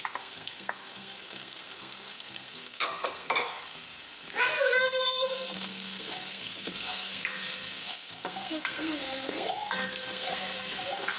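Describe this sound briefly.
Garlic and ginger sizzling in hot oil in an enamelled pot while a wooden spoon stirs and scrapes them around.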